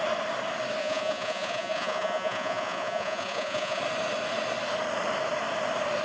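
A Bernzomatic TS-8000 propane torch burning at full flame: a loud, steady rushing hiss with a constant tone running through it. The flame is turned up to bring the aluminum pipe back up to brazing temperature.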